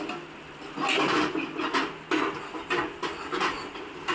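Metal utensils clattering against a cooking pan: several sharp knocks, with one louder scrape about a second in.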